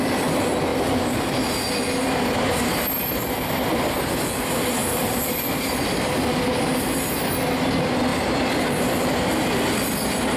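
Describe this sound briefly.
Enclosed autorack freight cars rolling past close by: a steady rumble and rattle of steel wheels on the rail, with brief high-pitched wheel squeals coming and going.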